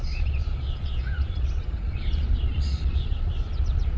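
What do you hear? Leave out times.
Birds chirping and calling in many short notes over a steady low background rumble.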